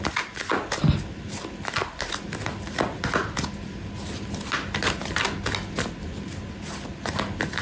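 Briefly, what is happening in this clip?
Tarot deck being shuffled by hand: a long, irregular run of soft card snaps and slides.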